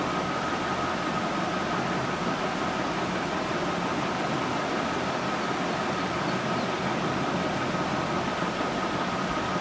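Steady outdoor background hiss with a faint, steady high tone running under it.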